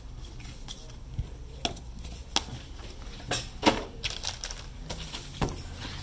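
Thick round cardboard game tokens being picked up off a tabletop and stacked in the hand, giving scattered light clicks and taps.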